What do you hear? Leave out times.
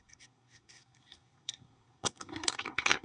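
Derwent pastel pencil scratching on colouring-book paper in faint, quick shading strokes.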